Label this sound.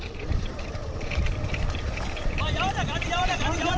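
vehicle horn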